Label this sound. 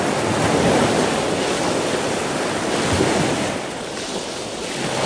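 wind noise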